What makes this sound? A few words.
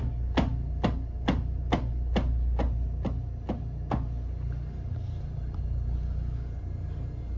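kicks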